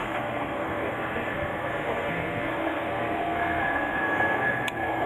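A steady mechanical drone with faint, steady whining tones over it, and a single sharp click near the end.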